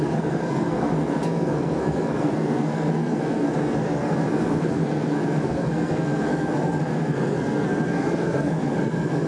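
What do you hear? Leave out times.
Turboprop engine and propeller running steadily, heard from inside the aircraft's cabin as it taxis. There is a constant low drone with a steady high whine over it.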